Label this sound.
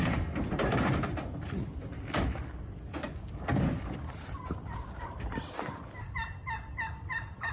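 bird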